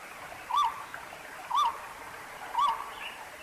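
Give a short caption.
A barbet calling.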